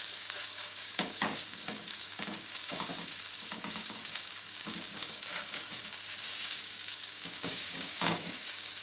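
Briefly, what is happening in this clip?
Courgette fritters sizzling in olive oil in a non-stick frying pan.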